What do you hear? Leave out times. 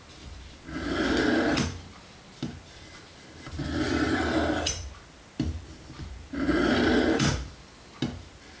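A kitchen knife being sharpened on a guided sharpening system.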